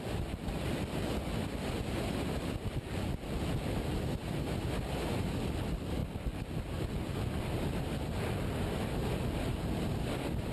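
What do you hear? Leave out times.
Steady wind rushing over the microphone of a camera on a moving motorcycle, with engine and road noise blended in beneath and a few brief dips.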